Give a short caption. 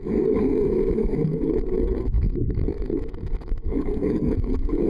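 Steady, muffled low rumble of water picked up by a waterproof camera's microphone held under water, with no distinct events.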